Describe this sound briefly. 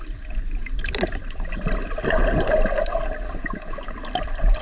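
Muffled water sloshing and gurgling as heard by a camera just under the surface, with scattered sharp clicks.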